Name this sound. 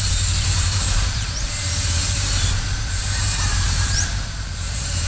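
insects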